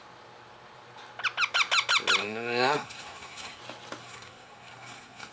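Baby Indian ringneck parakeet chick calling: a quick run of about eight short, high, squeaky chirps about a second in, followed by a lower call that rises in pitch. Faint light clicks follow.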